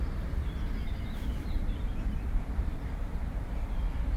Marine Parade, Folkestone, Regno Unito - GG Folkestone beach1-LubainaHimidPavillon-190524-h15-20
Folkestone, UK